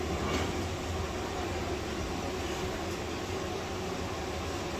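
Gas burner under a large flat kabab pan, running with a steady low roar.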